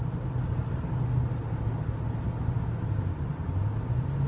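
Steady low drone of a car's engine and tyres on the road, heard from inside the cabin while driving through a road tunnel.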